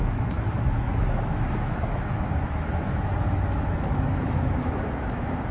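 Steady wind rumble on the microphone, with a few faint, sharp clicks scattered through, several of them close together near the end.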